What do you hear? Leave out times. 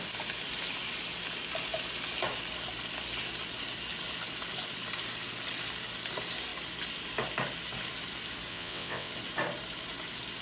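Boneless chicken thighs searing in butter and olive oil in a skillet, sizzling steadily, with a few light clicks and scrapes of a wooden spatula in the pan.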